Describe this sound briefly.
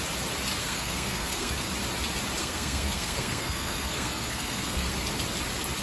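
Heavy rain falling steadily.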